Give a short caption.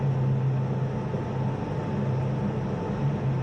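Inside the cabin of a JR Hokkaido 789 series limited express electric train running at speed: a steady rumble with a strong low hum, and a few faint ticks.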